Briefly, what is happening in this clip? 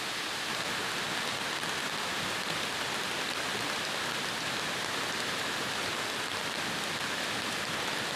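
Heavy tropical rain together with a swollen, fast-flowing river rising after about an hour of rain, heard as a continuous even rushing hiss.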